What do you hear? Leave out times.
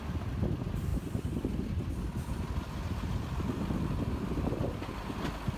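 Class 121 'bubble car' diesel railcar's underfloor diesel engines working as it pulls away and gathers speed, heard from an open window, with the wheels clicking over rail joints and points.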